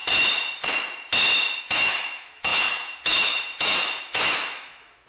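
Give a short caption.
Hammer blows on a steel seal-installer tool, driving a new outer seal onto a front drive axle's housing. A light tap.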